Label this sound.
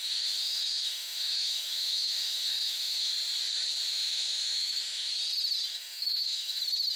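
insects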